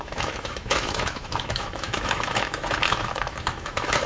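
Clear plastic bag crinkling and rustling as it is handled and pulled open: a dense run of irregular small crackles.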